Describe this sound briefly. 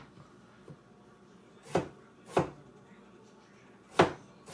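A cleaver chopping through small peeled vegetables onto a wooden cutting board.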